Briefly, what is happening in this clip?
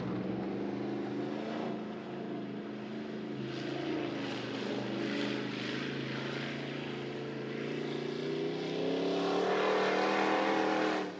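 Mud-racing pickup truck engines at full throttle through a mud pit, the pitch climbing and dropping as they rev and shift.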